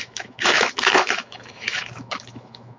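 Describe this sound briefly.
Foil wrapper of a hockey card pack crinkling and tearing as it is ripped open by hand.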